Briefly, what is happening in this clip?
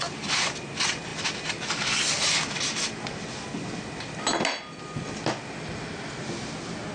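Blue shop towel wiping the front face of an LS 5.3L engine block: quick, repeated rubbing strokes for much of the time.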